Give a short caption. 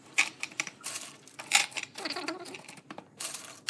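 Bamboo chopsticks clattering as handfuls are dropped and packed upright into a clear plastic cylinder: a quick, irregular run of light wooden clicks and knocks, with sticks rattling against each other and the tube wall.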